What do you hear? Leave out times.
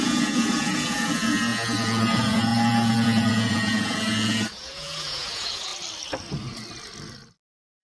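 Corded Makita angle grinder with a cut-off disc spinning up.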